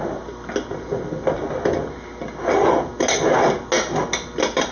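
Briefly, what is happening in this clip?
Aluminium Bialetti moka pot's top chamber being screwed onto its base by hand.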